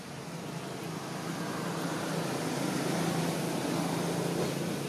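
A motor vehicle's engine running with a steady hum, its noise growing louder over the first three seconds or so and then holding.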